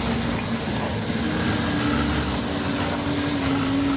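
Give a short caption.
Open-top 4x4 jeeps driving through a shallow rocky river: engine noise mixed with the splash and rush of water from the wheels, a loud, steady rush with a faint high whine over it.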